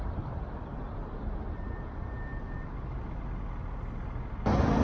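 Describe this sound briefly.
Steady road and wind noise of a car driving in city traffic, picked up by an action camera mounted on the car.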